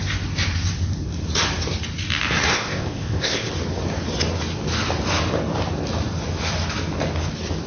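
Baking soda poured in a stream from its cardboard box onto a heap of powder in a metal pan: a soft, uneven hiss with faint grainy crackles.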